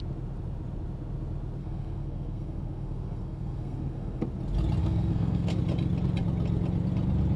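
Car engine running, heard from inside the cabin. About four seconds in there is a click, after which the engine gets louder and steadier.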